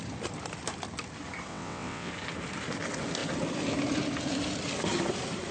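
Dry leaves, twigs and branches crackling and rustling as someone pushes through brush, with scattered sharp twig snaps and two louder snaps near the end.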